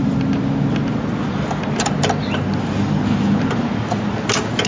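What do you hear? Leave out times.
Pliers clicking and tapping against a copper ground wire and a metal grounding screw as the wire is bent and worked around the screw.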